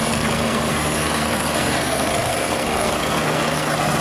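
Eurocopter EC145 twin-turbine helicopter hovering low. Its turbines whine steadily under the main rotor's regular low beat, and the sound cuts off suddenly at the end.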